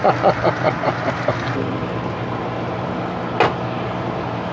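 Plastic spoon stirring chili in a stainless steel pot: a quick run of short scraping strokes, about four a second, then a single sharp clack about three and a half seconds in, over a steady low hum.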